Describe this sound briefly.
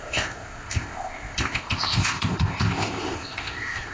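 Computer keyboard typing: irregular key clicks in short runs as a password is entered, over a low steady hum.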